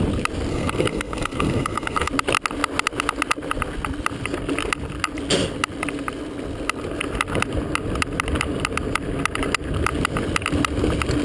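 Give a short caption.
Chest-mounted camera rattling and knocking against its mount in rapid, irregular clicks as a mountain bike descends a rocky dirt singletrack, over a steady rushing of wind and tyres on dirt.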